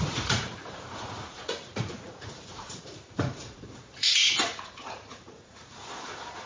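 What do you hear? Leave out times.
German shorthaired pointers' paws and claws moving on a mat and wooden floor: scuffling steps and scattered taps.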